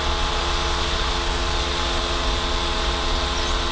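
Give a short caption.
Steady electrical hum with many overtones, unchanging in pitch and level.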